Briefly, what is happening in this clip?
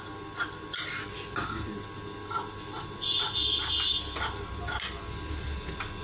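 Scattered light ticks and a few sharp clicks of tailor's scissors trimming the extra fabric from blouse pieces and lining.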